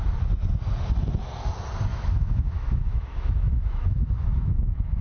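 Wind buffeting the microphone of a camera on a moving bicycle: a loud, steady low rumble, with a hiss that swells briefly about two seconds in.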